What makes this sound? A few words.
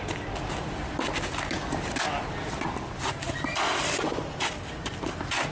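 tennis ball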